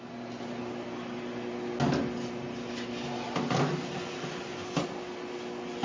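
Preheated convection oven's fan running with a steady hum, while a baking tray is slid onto the oven rack, knocking against it about five times, the loudest about four seconds in.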